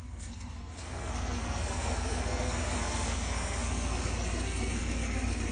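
Engine of a tube-frame rock-crawler buggy running loud and steady. It cuts in about half a second in, after a quieter vehicle hum.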